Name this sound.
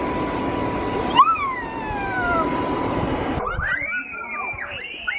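blower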